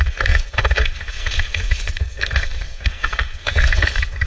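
Skis turning fast through chopped-up powder: repeated hissing scrapes of the edges and spraying snow, one every half second or so, over heavy wind rumble on the camera microphone.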